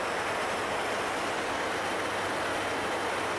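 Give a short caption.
Boeing 747-400F flight deck in flight: a steady, loud rush of air with a low hum beneath, unchanging throughout.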